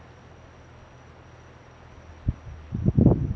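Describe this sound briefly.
Night-time outdoor ambience: a steady high insect trill over faint hiss, with a few low thumps.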